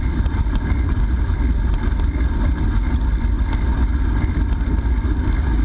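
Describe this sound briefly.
Steady wind rumble buffeting a GoPro's microphone while riding a bicycle, mixed with tyre noise.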